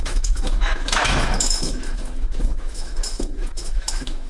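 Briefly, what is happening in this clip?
A series of crashes, knocks and clattering impacts, like things being smashed.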